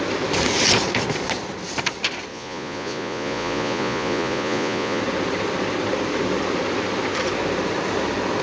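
Steady background hiss, with a cluster of rustles and sharp clicks from about a half to two seconds in as a sheet of paper is handled.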